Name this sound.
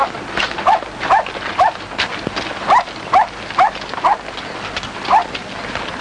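dog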